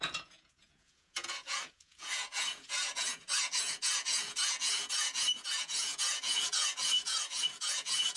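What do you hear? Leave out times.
A hand file rasping back and forth on a cow-horn workpiece held in a vise, in quick, steady strokes.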